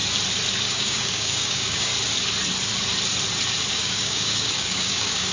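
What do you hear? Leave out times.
Small waterfall spilling into a garden pond: a steady, continuous rush of splashing water.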